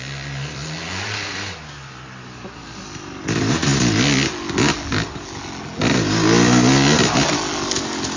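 Yamaha YZ250X single-cylinder two-stroke dirt bike engine revving up and down as it rides the trail. It is faint at first, grows louder about three seconds in, and is loudest as it passes close near the end.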